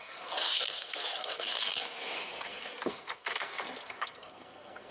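Car keys jangling and clicking as the key is fitted into the ignition and turned to on. A faint low hum starts near the end.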